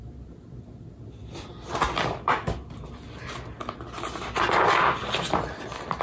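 Paper pages of a large picture book being turned by hand, rustling and flapping in three short spells: about one and a half seconds in, around four and a half seconds in, and again near the end.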